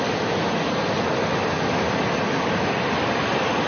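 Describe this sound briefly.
Sea waves breaking and washing up a sandy beach.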